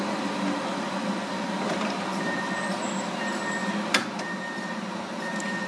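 A double-deck TER train stands at a platform with a steady hum and platform bustle. From about two seconds in, a row of short, high beeps sounds about once a second, as the door warning does. There are two sharp clicks near the middle and near the end.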